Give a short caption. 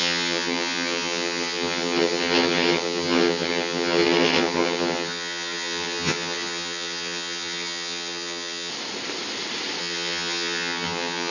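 Lockheed P-3B Orion's four Allison T56 turboprops at takeoff power.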